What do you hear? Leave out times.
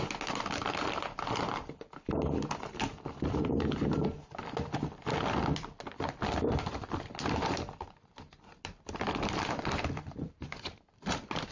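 Plastic packaging bag of tteokbokki rice cakes crinkling as it is handled and tipped, with the rice cake sticks sliding out and dropping into a ceramic bowl.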